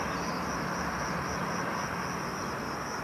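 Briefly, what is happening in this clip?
Siemens Desiro electric multiple unit fading into the distance as it pulls away.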